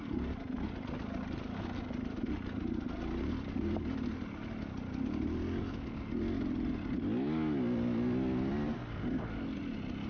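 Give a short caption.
2018 Husqvarna TX300 two-stroke dirt bike engine with a Keihin carburettor, revving up and down over and over as it is ridden hard over a rocky trail.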